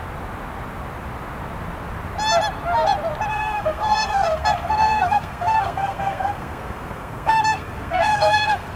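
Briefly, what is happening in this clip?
Swans honking.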